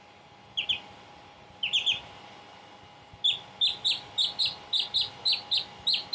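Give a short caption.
Duckling peeping.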